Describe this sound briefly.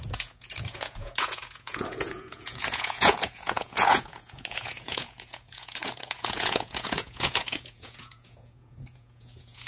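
Trading-card pack wrapper crinkling and tearing.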